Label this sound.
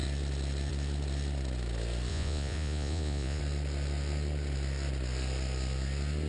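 paramotor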